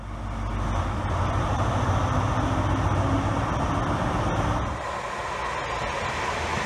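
Class 43 HST diesel power car running in a station, a steady deep engine rumble that fades in at the start. About four and a half seconds in it gives way to the lighter running noise of a Class 323 electric multiple unit moving through a station.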